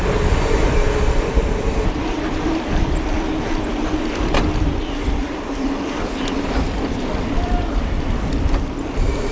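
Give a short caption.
YT Izzo trail bike ridden fast over a dirt singletrack during a cross-country race: wind buffeting the microphone and tyres and frame rattling over the ground.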